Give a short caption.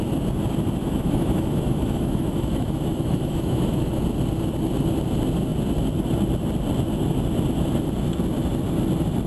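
Steady, dense cabin noise inside a Boeing 737-200 Advanced in flight: the rush of airflow and the low rumble of its Pratt & Whitney JT8D turbofans, unchanging throughout.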